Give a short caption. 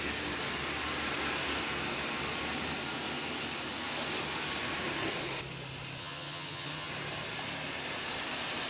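Paddy thresher running under load as rice straw is fed into it: a steady, dense mechanical noise of the threshing drum and fans over a low engine hum.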